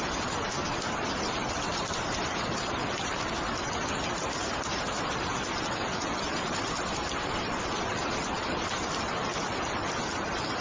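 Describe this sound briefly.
Steady rain falling: an even hiss with scattered sharper ticks of individual drops.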